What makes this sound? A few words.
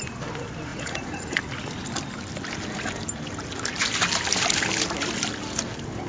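dog splashing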